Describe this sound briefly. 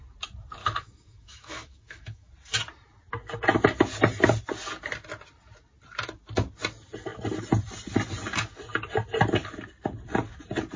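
Paper rustling and scraping as a concertina sketchbook is handled and unfolded across a tabletop, mixed with light clicks and knocks as a wooden stamp box is picked up and moved.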